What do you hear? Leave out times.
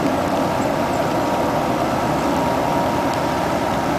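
Steady mechanical drone of the steamship Montrealais, a steam-powered laker, as it moves slowly ahead, with a thin steady whine running through it and a couple of faint clicks.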